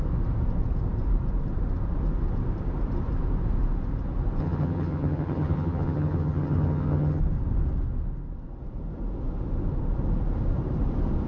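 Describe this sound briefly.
A road vehicle driving along, with steady engine and road noise.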